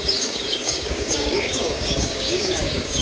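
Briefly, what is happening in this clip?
A crowd of small birds chirping, a dense chatter of short, high chirps, over a low, uneven outdoor rumble.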